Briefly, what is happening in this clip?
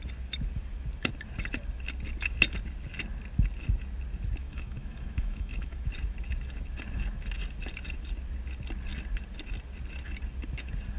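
Underwater inside a steel shipwreck: irregular sharp clicks and metallic clinks from a scuba diver's gear knocking on the hull.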